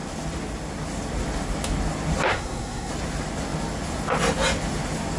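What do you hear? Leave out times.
Kitchen knife cutting tomatoes on a cutting board.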